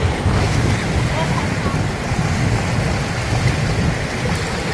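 Small sea waves washing steadily over and around rock shelves at the shoreline, with wind buffeting the microphone as a low rumble.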